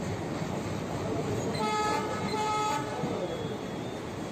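Train horn sounding two short toots, about half a second each, around two seconds in, over a steady running-train noise.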